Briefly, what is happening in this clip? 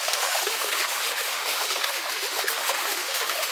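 Running water, like a babbling stream.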